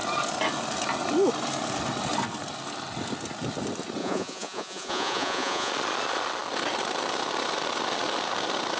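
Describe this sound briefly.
Wet steam, a mix of water and steam, spitting and hissing out of the outlet of a homemade copper-tube flash steam generator.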